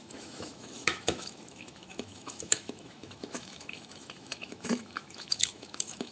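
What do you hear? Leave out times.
A person chewing food with small, irregular mouth clicks and crackles, along with light clicks of a metal spoon in a bowl.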